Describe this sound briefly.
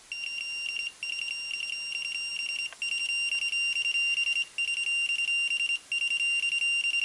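SatLink WS-6933 satellite finder's signal buzzer sounding a high-pitched beep, pulsing rapidly and almost without pause, with a few short breaks, as the connected dish receives a satellite signal. Two faint clicks come just before it starts.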